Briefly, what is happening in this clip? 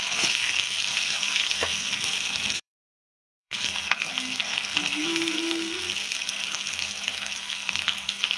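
Sliced onions frying in hot oil in a metal kadai, a steady dense sizzle.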